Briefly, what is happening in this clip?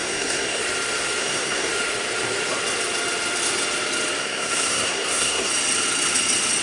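Steady hum and whine of an electric motor-driven machine running.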